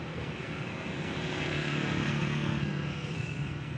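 Car driving along a city road, its engine hum and tyre noise heard from inside the cabin, swelling a little for a moment around the middle.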